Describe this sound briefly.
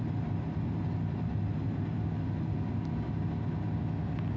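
Cabin noise of a twin-turboprop airliner at takeoff and climb power, by the landing gear a Dash 8 Q400: a loud, steady drone of engines and propellers with a deep hum and fainter higher tones.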